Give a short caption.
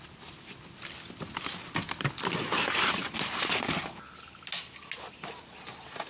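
Rustling.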